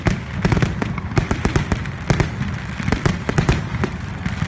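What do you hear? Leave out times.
Fireworks finale barrage.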